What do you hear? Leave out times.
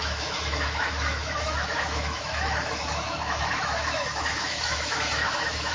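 Mahindra paddy thresher running.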